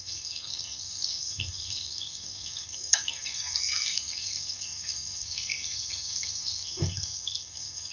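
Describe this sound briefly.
Chicken pieces frying in hot oil in a nonstick pan: a steady sizzle, with a few clicks and scrapes of a metal spatula against the pan as the browned pieces are lifted out.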